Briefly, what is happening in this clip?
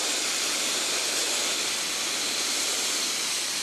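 Compressed air hissing steadily from a hand-held air-hose nozzle, blowing a jet that holds a Styrofoam ball aloft.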